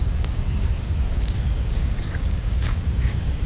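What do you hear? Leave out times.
Riverside ambience: a steady high-pitched insect drone over a low rumble.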